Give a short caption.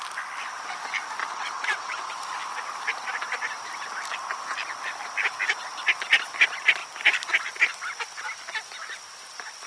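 A flock of mallard ducks quacking, with quick runs of short calls coming on and off throughout.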